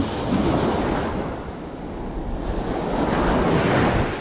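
Small surf waves breaking and washing up the sand, swelling twice, with wind on the microphone.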